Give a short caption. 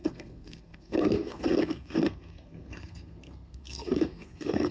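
Frost from a freezer and a humidifier being bitten and chewed: a run of crisp, irregular crunches with a few short pauses.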